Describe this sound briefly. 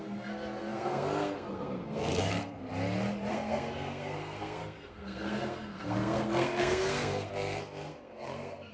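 Car engine revving up and down over and over, with tyres skidding and squealing, as at a street takeover.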